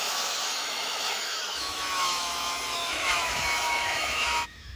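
Makita sliding compound miter saw running and cutting through a cedar board: a loud, steady whine whose pitch sags a little under load near the end. It cuts off suddenly about four and a half seconds in.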